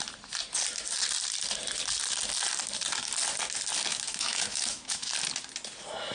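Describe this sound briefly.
Foil trading-card packet being torn open and crinkled by hand.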